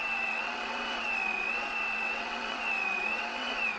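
Enerpac electric hydraulic torque-wrench pump running with the advance button held, its motor pitch rising and falling slightly in a repeated pattern: a function test of the wrench at the pressure just set. The motor starts to wind down at the very end.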